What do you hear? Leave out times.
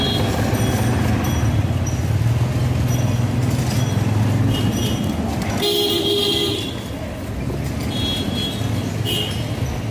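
Street traffic.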